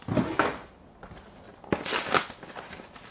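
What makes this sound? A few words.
shrink wrap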